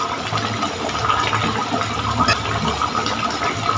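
Melted ghee poured into a beef karahi on the flame, the curry sizzling and bubbling steadily, with a few faint clicks.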